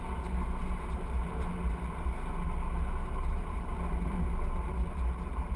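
Light aircraft's piston engine and propeller running steadily, heard from inside the closed cockpit.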